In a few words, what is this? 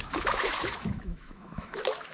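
splashing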